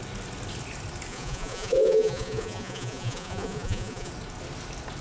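A single short ringing clink about one and a half seconds in, fading within half a second, over a steady low background hum.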